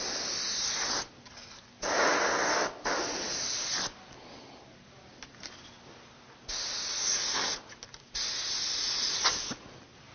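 Airbrush spraying paint in about five short bursts of hiss, each up to a second or so long, as the trigger is pressed and let go, with quieter gaps between.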